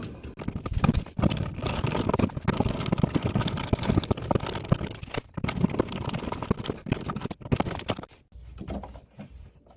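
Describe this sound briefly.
A screwdriver drives in the mounting screws of a GFCI outlet as the wired outlet is pushed into a plastic electrical box: rapid scraping and clicking of metal and plastic.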